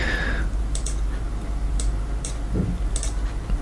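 Computer mouse buttons clicking a few times, some clicks in quick pairs, over a faint steady hum.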